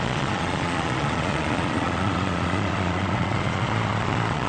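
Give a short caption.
Heavy diesel truck engines running steadily at low speed as a slow convoy drives past, led by a Kenworth prime mover pulling a float trailer, with tyre and road noise.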